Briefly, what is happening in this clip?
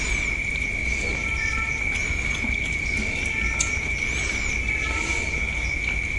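Several cats licking and chewing wet cat food from a pouch.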